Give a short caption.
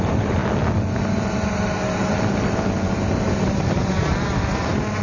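The XK Detect X380 quadcopter's electric motors and propellers whine steadily over a constant hiss, as picked up by the camera riding on the drone.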